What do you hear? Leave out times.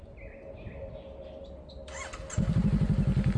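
Honda CB500X parallel-twin with an aftermarket Mivv Suono exhaust. It idles.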